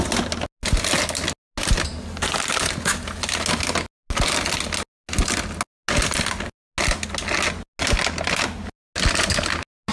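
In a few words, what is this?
plastic bag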